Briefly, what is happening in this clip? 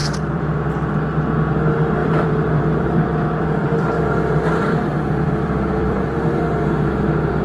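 Excavator engine running steadily as its bucket works the wreckage of a demolished building, with a few short, sharp knocks and scrapes of debris now and then.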